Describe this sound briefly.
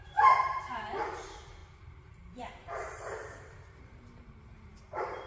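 A dog barking in several bursts of quick, repeated barks, with pauses between the bursts.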